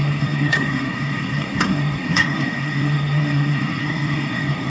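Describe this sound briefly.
A metal spatula stirring vegetables in a cast-iron skillet, with three sharp clinks of metal on the pan.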